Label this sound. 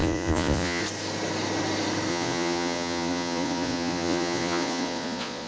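vacuum cleaner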